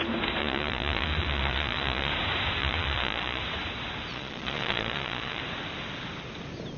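Wind rushing through snow-laden spruce trees, shaking powder snow off the branches, with a fresh gust about four and a half seconds in.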